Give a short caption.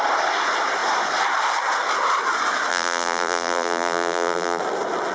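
AIDC F-CK-1 Ching-kuo jet fighter with twin turbofans taking off: loud, steady jet noise as it leaves the runway and climbs.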